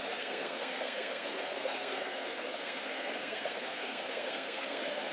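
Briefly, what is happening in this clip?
A small rocky forest stream trickling and splashing over stones into a pool, a steady even rush of water.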